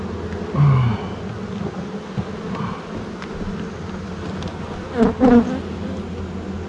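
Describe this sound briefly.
Honey bee swarm humming steadily, close to the mass of bees clustered on the comb.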